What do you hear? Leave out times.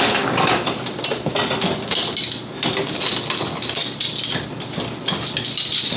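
Dishes, bowls and cutlery clinking and clattering against each other and the wire racks as a dishwasher is loaded: a long run of irregular sharp knocks and clinks.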